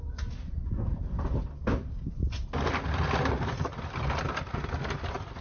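Mechanic's creeper rolling and scraping across the ground as a person slides in under the car, with scattered knocks and clicks, loudest about two and a half to five seconds in.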